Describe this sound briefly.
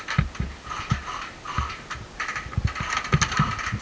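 Scattered, irregular clicks and knocks from an airsoft game.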